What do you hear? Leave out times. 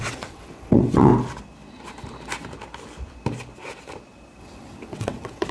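Stiff cardboard foldout case of a Blu-ray box set being handled and unfolded on a table: scattered taps, knocks and scrapes of the panels.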